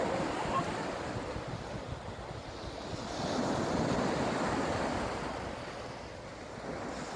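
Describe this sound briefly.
Small sea waves breaking and washing up the sand at the water's edge.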